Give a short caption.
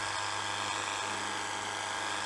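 Spear & Jackson cordless handheld pressure washer running continuously: its small electric pump motor whines steadily under the hiss of the water jet spraying onto the bike.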